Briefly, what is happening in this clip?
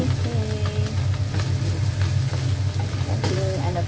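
Shell-on prawns sizzling on a hot ridged grill pan, a steady hiss over a steady low hum, with a few sharp clicks of metal tongs against the pan as they are turned.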